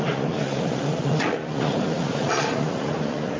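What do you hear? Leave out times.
A metal spoon knocking and scraping against a steel cooking pot several times at irregular intervals, over a steady low hum of kitchen equipment.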